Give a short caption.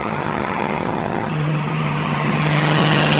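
Road traffic hum.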